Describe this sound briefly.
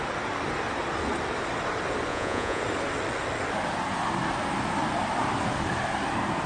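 Fast, shallow river rushing over rocky rapids, a steady wash of water noise.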